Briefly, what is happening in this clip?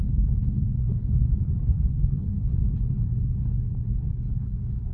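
Steady low rumble of an aircraft in flight, heard as cabin noise, with faint scattered ticks over it.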